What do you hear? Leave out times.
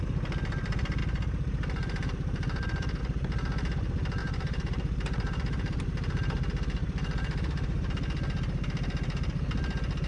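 A small boat's outboard motor idling steadily, with no change in speed.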